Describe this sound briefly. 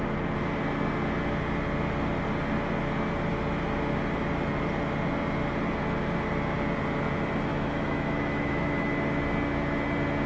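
Aircraft carrier machinery running: a steady mechanical drone made of many held hum tones.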